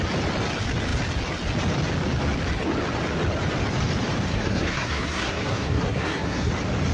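Wind rushing and buffeting over the microphone while moving at speed, a steady dense noise heaviest in the low end.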